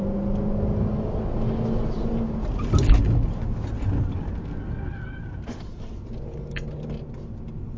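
Car engine and road noise heard from inside the cabin, with one loud bang of impact about two and a half seconds in, followed by a few faint clicks.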